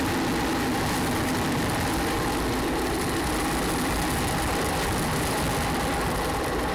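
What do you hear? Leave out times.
Steady rumble of a gravity racer's wheels rolling fast on asphalt, with a constant hum and vibration.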